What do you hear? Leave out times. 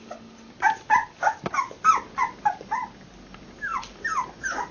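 Two-week-old Labrador retriever puppies whimpering.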